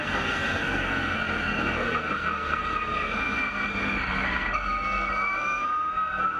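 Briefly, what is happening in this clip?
Race car engine heard from inside the cockpit while racing on an oval track.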